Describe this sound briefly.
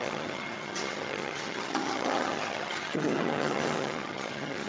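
Bowling-alley din: bowling balls rolling down the lanes with a continuous rumble, broken by a few brief clatters.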